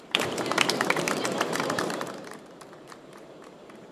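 Brief, scattered applause from a small audience, starting about a third of a second in and dying away after about two seconds, as the talk ends.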